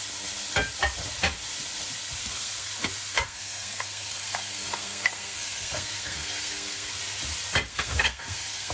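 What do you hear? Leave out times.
Chopped vegetables frying in oil in a stainless steel pan, sizzling steadily while a spatula stirs and scrapes them.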